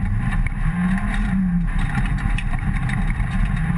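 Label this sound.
rally car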